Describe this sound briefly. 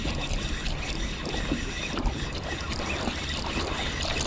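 Spinning reel being cranked to bring in a hooked barracuda, with faint clicking under a steady hiss of wind and water.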